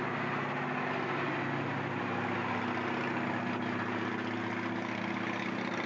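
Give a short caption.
A heavy engine running steadily.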